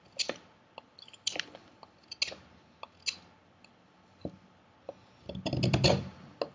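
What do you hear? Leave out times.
Fixed-blade D2 steel knife cutting and shaving dry mahogany, a hardwood: irregular sharp cutting and crackling strokes.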